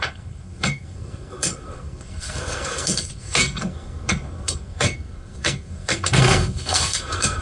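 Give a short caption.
Irregular sharp clicks and taps of bare copper lead ends and multimeter probe tips touching the metal terminals and nickel strips of a lithium-ion battery pack.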